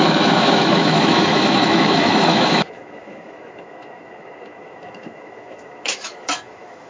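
Blowtorch flame hissing steadily as it heats a brass branding iron, cutting off suddenly about two and a half seconds in. Then a quiet room with three quick clicks near the end.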